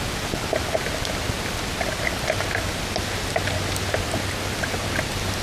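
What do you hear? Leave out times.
Wood campfire crackling, with scattered small pops at uneven intervals over a steady low rumble.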